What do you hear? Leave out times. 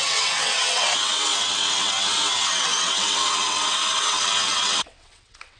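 Angle grinder with a thin cut-off disc slicing through the rusted steel floor pan of a Triumph TR3, its motor pitch wavering as the disc loads in the cut.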